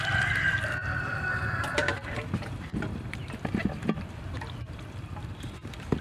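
Water poured from a plastic bowl into a steel bowl of cut cucumbers and eggplant, a pour with a pitched ring lasting about two seconds. Then hands swish and rub the vegetables in the water, with small splashes and knocks.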